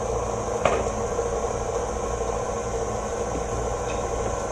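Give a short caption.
A steady mechanical hum from a running machine.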